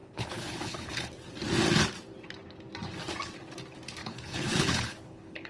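Salted shredded cabbage with a little grated carrot, being tossed and pressed down by hand to make sauerkraut: a crisp rustling and crunching that swells about one and a half seconds in and again about four and a half seconds in, over a faint steady hum.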